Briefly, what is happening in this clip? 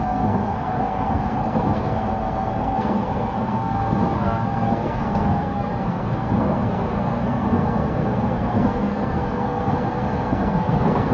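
Running sound inside a JR East 209 series 2200-subseries electric train between stations: steady wheel-on-rail noise with a faint electric motor whine whose pitch shifts as the train runs.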